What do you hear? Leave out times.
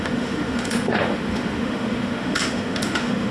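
Scattered light clicks and taps, about ten in all, from hands handling a PCP air rifle's wooden stock and metal action.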